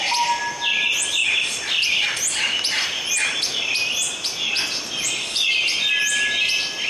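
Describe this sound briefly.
A dense chorus of many forest birds chirping and twittering together, with a steady high-pitched tone behind it and now and then a short, clear whistled note from another bird.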